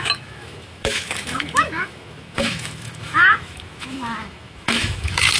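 A blade chopping into a wooden log to split firewood: four sharp strikes, a second or two apart.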